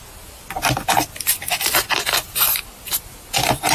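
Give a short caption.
Small plastic items being handled and set down on a plastic tray, among them gel pens with keychain charms and plastic-wrapped packets. Irregular sharp clicks and taps with light jangling of the charms, and short spells of plastic packaging rustling.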